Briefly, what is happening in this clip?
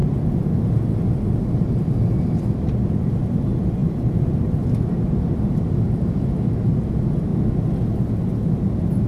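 Steady low rumble of an airliner's jet engines and rushing air, heard from inside the passenger cabin while the plane descends on its approach to land.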